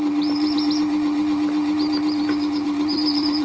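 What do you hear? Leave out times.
Domestic chicks peeping: runs of short, high calls, each falling in pitch, over a steady low hum.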